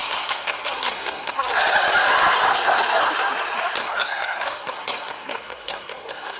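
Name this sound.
clapping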